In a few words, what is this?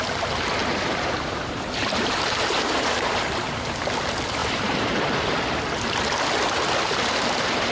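water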